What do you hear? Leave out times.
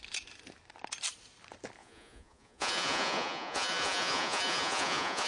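Small metallic clicks as a 1911 pistol is handled and loaded.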